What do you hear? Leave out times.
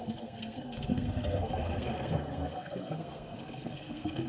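Scuba diver's exhaled bubbles from the regulator gurgling and rumbling underwater. The bubbles come in irregular surges.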